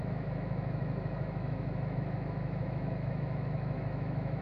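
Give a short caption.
Steady low hum of an idling car engine, heard inside the car's cabin.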